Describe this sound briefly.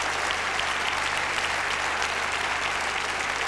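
Large audience applauding, a steady, even clapping.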